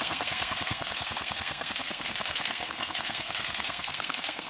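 Barra 400E electric (AEG-type) BB rifle firing one long full-auto burst of .177 steel BBs: a rapid, even rattle of shots at about 500 rounds a minute that cuts off suddenly at the end.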